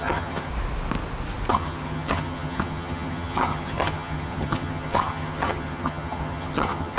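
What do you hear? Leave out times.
Tennis ball being hit against a practice wall.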